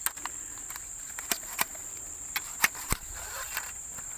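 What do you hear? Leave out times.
Insects chirring in a steady high drone, with scattered sharp clicks and knocks.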